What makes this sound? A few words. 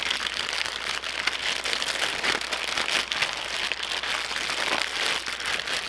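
plastic bag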